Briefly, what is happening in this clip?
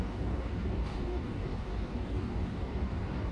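Low, steady rumble of a large motor yacht's engines and the rush of its wake as it passes close by.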